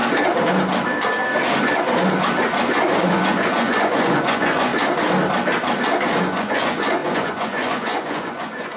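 SCCP B slitter/cutter/creaser with its vacuum feeder running, pulling sheets through about one a second with a busy clicking and rattling over a steady machine hum. The sound fades out over the last couple of seconds.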